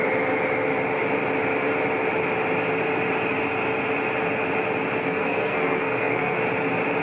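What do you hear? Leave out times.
Drive machinery of a 2014 Doppelmayr/Garaventa aerial tramway running in its station machine room: a loud, steady mechanical whir with a steady whine.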